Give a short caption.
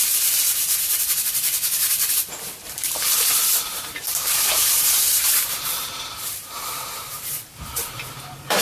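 Dishes being washed by hand at a kitchen sink.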